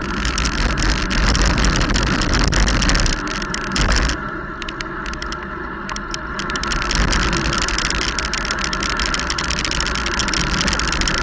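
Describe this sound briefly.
Wind rushing and buffeting over a microphone moving fast downhill, with tyre noise on a wet road.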